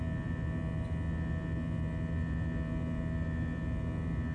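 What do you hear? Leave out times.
Steady jet engine and airflow noise heard inside the cabin of an Airbus A321 in flight: a low rumble with a constant high whine and lower hums over it.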